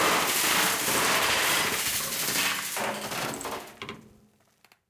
phased multistricken crash
I don't like this version. It doesn't have enough bass. I created it because some nationalist who doesn't recognize the unique identity and sentience of individuals couldn't resample it in standard Hz properties.